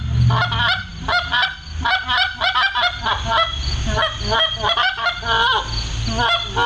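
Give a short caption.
Tim Grounds Pro Super Mag goose call of bird's eye maple wood, blown by mouth to imitate Canada goose honks. A few separate honks come first.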